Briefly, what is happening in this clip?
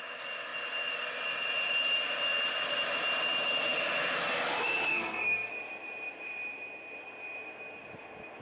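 Road traffic passing close. A bus draws near and goes by.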